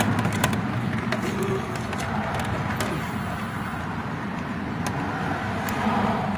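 Scattered light clicks and taps from work on a car door's window parts, over a steady low rumble.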